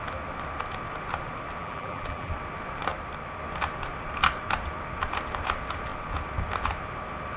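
Plastic clicking of a 3x3 Rubik's cube's layers being turned quickly by hand, an irregular run of sharp clicks with the loudest about four seconds in. A faint steady high hum lies underneath.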